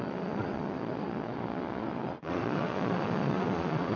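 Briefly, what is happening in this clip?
ULF low-floor electric tram running along street track among road traffic, with a faint steady high whine over the rolling noise.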